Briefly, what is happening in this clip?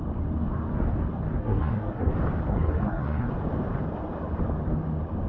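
Motorboat under way: the engine runs steadily under the rush of water along the hull, with wind buffeting the microphone.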